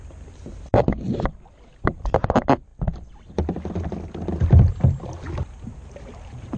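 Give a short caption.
Knocks and clatter of a kayak paddle and gear being handled against plastic kayak hulls.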